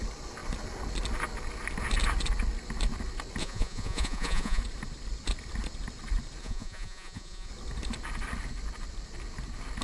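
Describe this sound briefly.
Mountain bike riding down a rough dirt trail: tyres rolling over dirt and stones, with frequent knocks and rattles from the bike over bumps, and wind rumbling on the microphone.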